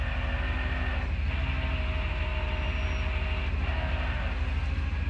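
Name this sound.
tow truck winch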